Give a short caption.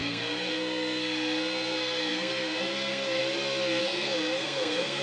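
A pulling pickup truck's engine at full throttle dragging a weight-transfer sled.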